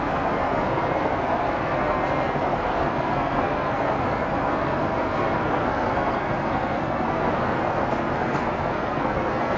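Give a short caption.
Steady cabin noise of a Boeing 777-300ER airliner in flight: an even rush of engine and airflow noise that runs on without change.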